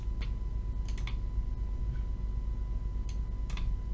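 About six sharp computer mouse-button clicks, loosely in pairs, over a low steady hum.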